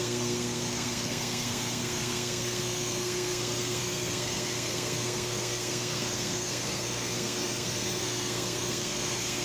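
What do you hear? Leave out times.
ThoYu TY-1300-600 comprehensive wood pallet crushing machine running, a loud, steady whir with a few constant hum tones and no separate knocks.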